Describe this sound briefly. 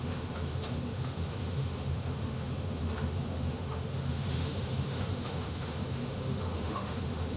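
Steak and vegetables sizzling on a teppanyaki hotplate, with occasional clicks and scrapes of a metal spatula on the griddle, over a steady low rumble.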